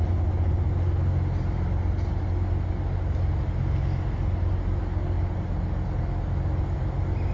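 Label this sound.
engine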